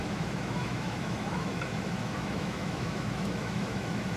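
Pot of lentils boiling on a gas stove over a steady low rumble, with a wooden spoon stirring it toward the end and a few faint clicks.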